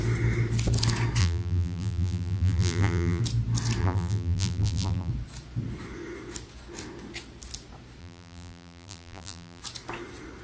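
Pages of a tarot deck's paperback guidebook being turned by hand: faint paper rustles and light ticks. A low steady hum runs underneath and stops about halfway through.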